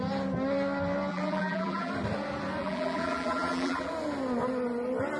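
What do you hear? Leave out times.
Toyota Starlet race car's naturally aspirated 16-valve 4A-GE four-cylinder engine at full throttle. The pitch climbs and drops sharply at each gear change, several times over.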